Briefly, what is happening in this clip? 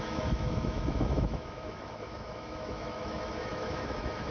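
Excavator-mounted hydraulic auger drill rig running, its engine and hydraulics giving a steady mechanical whine over a heavy drone.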